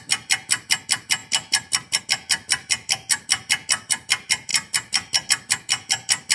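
Clock ticking quickly and evenly, about five ticks a second.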